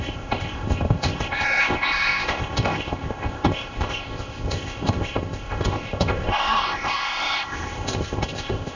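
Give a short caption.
Passenger train coaches rolling past close by with a steady rumble and rattle of wheels on track, while a train horn sounds in short blasts.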